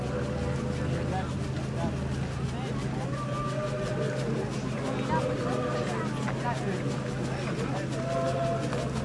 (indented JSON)
{
  "title": "Lithuania, Kernave, Festival of Experimental Archaeology",
  "date": "2017-07-08 14:14:00",
  "description": "18th International Festival of Experimental Archaeology „DAYS OF LIVE ARCHAEOLOGY IN KERNAVĖ“",
  "latitude": "54.88",
  "longitude": "24.85",
  "altitude": "106",
  "timezone": "Europe/Vilnius"
}